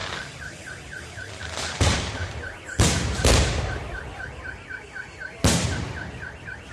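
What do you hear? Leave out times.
Aerial fireworks shells bursting.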